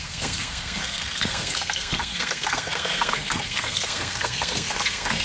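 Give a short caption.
Water trickling and splashing steadily into a pond from a small bucket fountain, with scattered light clicks.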